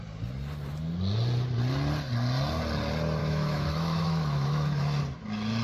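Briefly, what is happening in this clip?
Off-road trial vehicle's engine revving hard again and again under load as it climbs, its pitch rising and falling.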